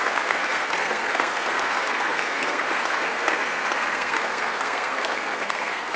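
A large audience applauding steadily, many hands clapping at once, with a brief low thump near the end.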